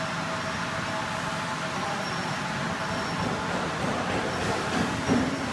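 Steady hum and hiss of water-treatment plant machinery running, with a faint steady tone over it.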